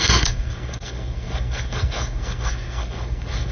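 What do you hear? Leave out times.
Felt-tip markers scratching and rubbing across journal paper while coloring.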